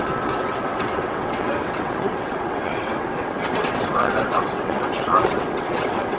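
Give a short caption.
Cabin noise of a city bus on the move: a steady rush of engine and road noise with scattered rattles and clicks.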